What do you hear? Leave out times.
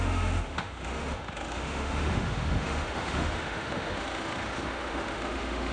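Massey Ferguson 385 tractor's four-cylinder diesel engine running under load while pulling a tined cultivator through the soil.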